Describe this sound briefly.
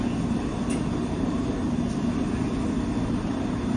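Steady low rumble with no change in level, with a few faint light ticks over it.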